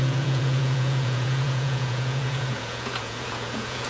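Classical guitar's final low bass note ringing out and slowly fading, then cut off suddenly about three seconds in, leaving faint room hiss.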